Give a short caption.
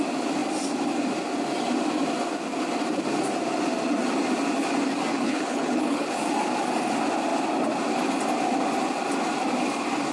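Luas light-rail tram running at speed along the track, heard from inside the front of the tram: a steady rumble of wheels on rail with a faint whine that comes and goes.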